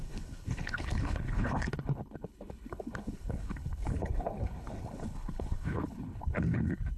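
Water sloshing and swirling, heard muffled through an action camera's waterproof housing held underwater, with a dense run of knocks and bumps on the housing.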